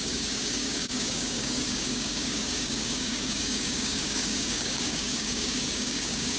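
Steady background noise: an even hiss with a low hum beneath it and no distinct events.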